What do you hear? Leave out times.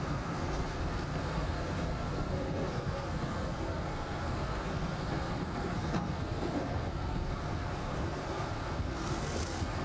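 Toronto subway train running through a tunnel, heard from inside the front car: a steady rumble of wheels on rail with a faint motor hum.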